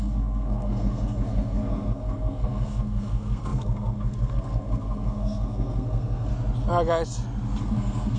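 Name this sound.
truck engine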